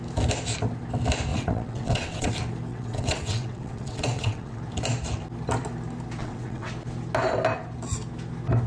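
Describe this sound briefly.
A serrated knife dicing an onion on a ceramic plate.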